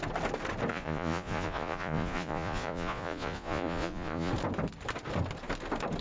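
Hailstones pelting a car's roof and hail-shattered windshield, heard from inside the cabin: a dense, irregular rattle of hard impacts that keeps up without a break.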